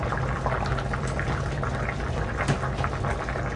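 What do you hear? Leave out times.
Soup at a rolling boil in a red enamelled cast-iron pot, bubbling and popping steadily, over a low, steady hum.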